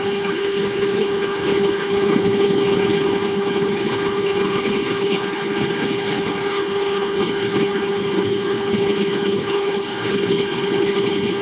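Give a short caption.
CNC wood router spindle running at a steady high speed, one constant whine, while a tapered carving bit mills a relief into a wooden panel, with the hiss of the cut.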